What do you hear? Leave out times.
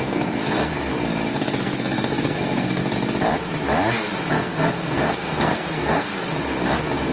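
Freshly rebuilt 43 cc two-stroke single-cylinder engine running on a test stand, its speed wavering up and down a few times.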